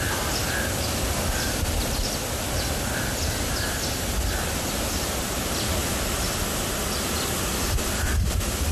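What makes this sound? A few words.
bird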